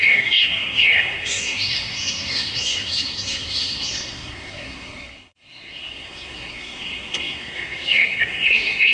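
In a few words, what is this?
birds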